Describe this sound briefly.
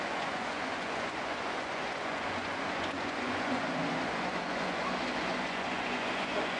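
Very heavy rain pouring steadily onto paved pavement and road, splashing on the wet surfaces in an even, unbroken hiss.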